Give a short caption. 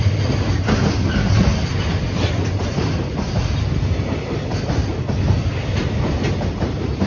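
Container freight train running steadily past, its wheels clicking over the rail joints as the wagons go by.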